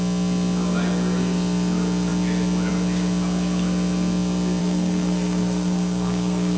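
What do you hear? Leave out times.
Steady electrical mains hum on the sound system: a low, even hum with several fainter higher tones above it, and a faint far-off voice beneath it now and then.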